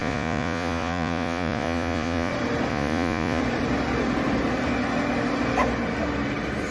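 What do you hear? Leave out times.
Road traffic: trucks' diesel engines running with a steady drone as a box truck, a red truck and a car pass.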